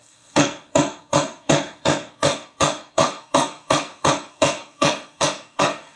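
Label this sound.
hammer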